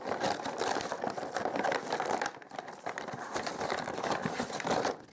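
Clear plastic blister packaging and its cardboard backing crinkling and tearing as hands pull a toy package open. The crackling is dense and eases off shortly before the end.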